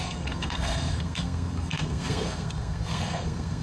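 Domestic cat purring steadily, a low rumble, while being brushed, with a few light clicks and scratches from the brush and handling.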